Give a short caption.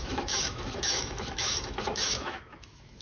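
Ratchet wrench backing out bolts on a riding mower's engine cover.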